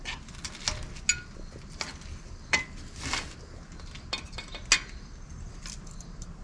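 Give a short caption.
Scattered metallic clinks and scrapes of a pry bar worked against a brake caliper and its pads, levering to push the caliper pistons back.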